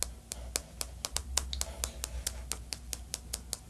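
Fingernails tapping the hard, glassy sugar shell of a candied mandarin orange (tanghulu), giving rapid, irregular crisp clicks, about six or seven a second.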